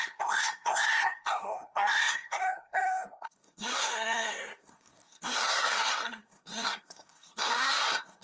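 A puppy gives a quick run of short, high yelping calls, about two or three a second, stepping down in pitch. About three seconds in they stop, and a pug growls in four longer raspy bursts with a chew in its mouth.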